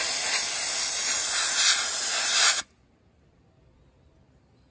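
Gravity-feed air blast gun spraying baking soda at an old rusty garden trowel: a steady hiss of compressed air and blasting media that cuts off suddenly a little under three seconds in.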